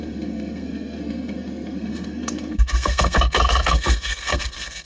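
Scratchy rubbing and scraping as oil is wiped around the cups of an electric takoyaki plate by hand. It starts about two and a half seconds in after a faint steady low hum, and breaks off briefly near the end.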